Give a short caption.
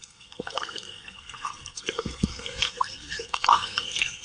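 Shallow muddy water and wet mud being stirred: irregular splashes, squelches and drip-like plops.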